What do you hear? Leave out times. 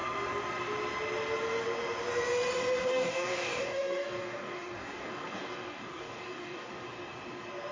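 Trenitalia ETR104 'Pop' electric multiple unit pulling away from a station. Its traction motors whine, rising in pitch in several steps as it picks up speed, over the rumble of the wheels on the rails. It grows fainter as the train moves off.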